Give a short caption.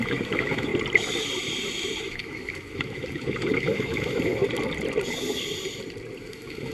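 Scuba diver breathing through a regulator underwater.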